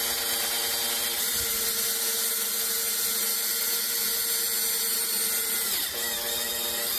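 Makita electric drill running a step drill bit into painted sheet-metal body panel: a steady motor whine that dips in pitch briefly about six seconds in, then picks back up.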